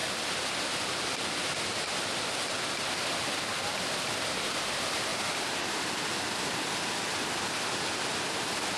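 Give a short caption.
Fast-flowing river water rushing, a steady, even rush with no breaks.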